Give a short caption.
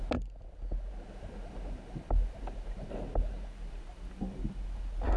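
Muffled underwater audio picked up through a GoPro's waterproof housing: water sloshing and rushing in a few surges over a low rumble, with irregular sharp knocks.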